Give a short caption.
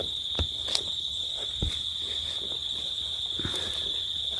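Crickets chirring in a steady high chorus, with a few faint clicks and knocks scattered through it.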